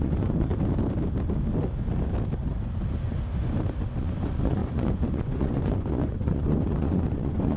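Wind buffeting the microphone of a BMW R1200GS motorcycle cruising at highway speed, about 60 mph: a steady, loud, low rumble of rushing air, with the bike's running noise mixed in.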